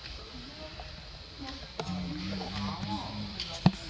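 Mostly quiet handling noise, with a low voice and a few faint arching tones in the second half, and one sharp click shortly before the end.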